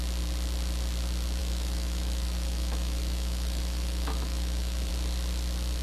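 Steady low electrical hum with hiss on the recording, with two faint clicks about three and four seconds in.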